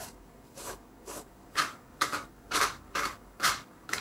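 Short quiet scrapes, about two a second and about ten in all, as the Jupiter-21M's metal lens block is unscrewed from its barrel by hand, each twist of the hands giving one scrape.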